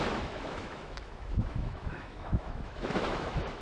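Wind buffeting the camera microphone in uneven gusts, with a few short low thumps in the middle.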